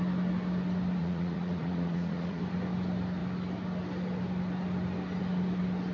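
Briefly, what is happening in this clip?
A steady, low mechanical hum: one constant drone over a hiss.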